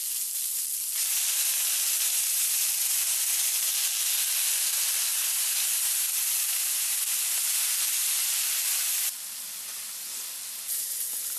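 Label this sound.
frying food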